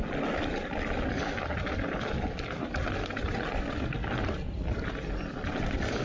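Mountain bike rolling fast downhill over a rough trail, its tyres crunching on the ground and the bike rattling with many small knocks over bumps. Wind rumbles steadily on the microphone.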